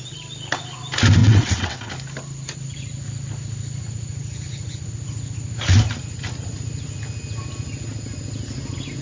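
Honda Supra motorcycle with a 200cc sleep engine idling through a new Thai-style exhaust, blipped twice: a short burst of revs about a second in and a briefer, sharper one about five and a half seconds in.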